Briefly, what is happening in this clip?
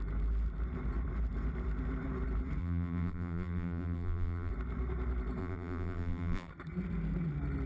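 Polaris snowmobile engine running hard at close range, its pitch rising and falling with the throttle as the sled climbs through snow.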